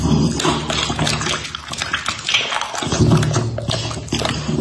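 A bully-breed dog biting and chewing raw meat, with a run of wet smacking and clicking chews that ease off for a moment about two seconds in.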